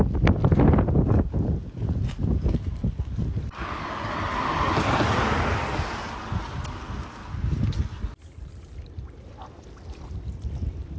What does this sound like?
Soundscapes > Nature
bruit naturel et anthropique dans les calanques Natural (bird, wind) and anthropic noises (car slipping, horn)